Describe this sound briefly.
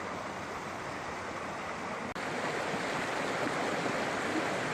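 Snowmelt creek rushing and splashing over rocks, a steady rush of water.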